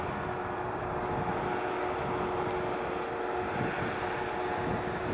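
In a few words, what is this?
diesel locomotive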